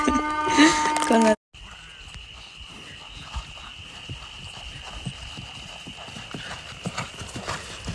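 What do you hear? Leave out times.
Horse's hooves clip-clopping at a walk on artificial turf, soft irregular steps.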